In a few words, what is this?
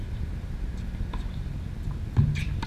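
tennis ball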